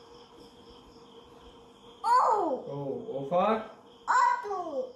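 A toddler babbling in three short, high-pitched vocal bursts with sliding pitch, starting a little over one and a half seconds in. Before that there is only a faint steady hum.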